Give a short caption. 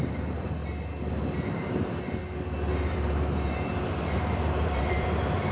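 Amtrak passenger train's diesel locomotive approaching, its engine rumble growing steadily louder.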